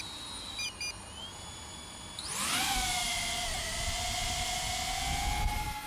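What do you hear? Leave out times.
DJI Avata 2 FPV drone's motors spinning with a thin high whine.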